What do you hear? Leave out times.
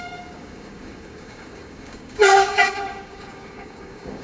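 Long freight train of car-carrier wagons rolling past, with a steady rumble.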